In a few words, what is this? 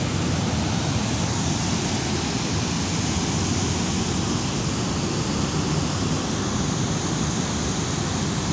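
ambient noise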